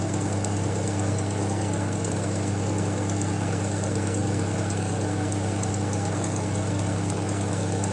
20x12x29 - Microwave Perc 01
The sound of opening microwave door, putting a cup into the microwave, turning it on, beeping when finished, opening door, then removing cup and then closing door